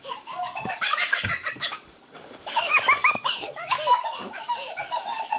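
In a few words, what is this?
laughter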